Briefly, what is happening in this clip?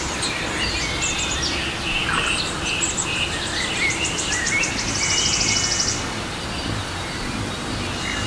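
Recorded forest ambience with birdsong: scattered high chirps and calls over a soft steady background.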